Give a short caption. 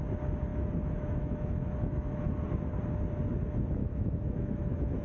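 Steady rumble of wind on the microphone and road noise while travelling along a highway, with a faint steady whine held throughout.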